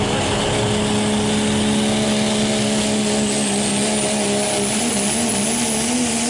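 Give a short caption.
Diesel pickup's engine held at full throttle under heavy load while pulling a weight sled, a loud steady note that climbs a little in pitch.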